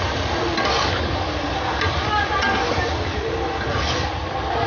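Onion stalks being stirred and mixed into a sizzling masala in a kadhai with a spatula: a steady frying sizzle with a few sharp knocks of the spatula against the pan.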